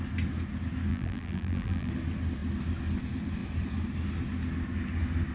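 Motorboat engine running with a steady low rumble as the boat cruises past, with a couple of faint clicks.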